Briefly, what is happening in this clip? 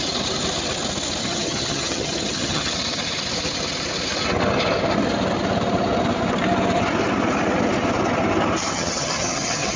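Homemade engine-driven table circular saw ripping a teak log lengthwise. The engine runs steadily under the hiss of the blade cutting, and the cutting noise shifts abruptly a few times.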